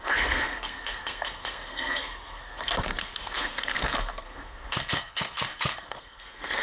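An airsoft player's footsteps and gear rustling on dry grass, with a few sharp clicks, then a quick run of five or six sharp clacks about four and a half seconds in.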